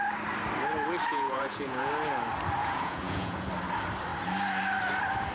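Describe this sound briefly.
1986 Mazda RX-7's rotary engine revving up and down as it is driven hard through an autocross course.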